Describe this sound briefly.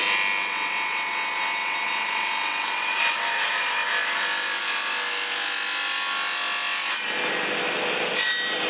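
Table saw running and cutting a wooden board.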